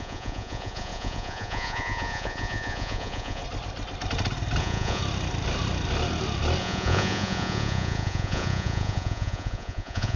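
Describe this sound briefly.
TVS Metro Plus motorcycle's single-cylinder four-stroke engine running just after starting, its timing chain auto-tensioner freshly adjusted to take up a stretched, noisy timing chain.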